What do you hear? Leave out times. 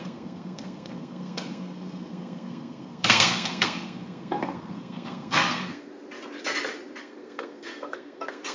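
Black slotted spatula knocking and scraping in a large frying pan as shredded cabbage is tipped in from a plastic cutting board and stirred through the chicken and vegetables, with irregular clatters.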